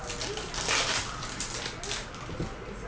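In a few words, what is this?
card pack wrapper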